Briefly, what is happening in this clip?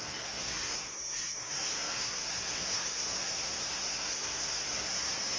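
Wind rushing over a camera microphone in skydiving freefall.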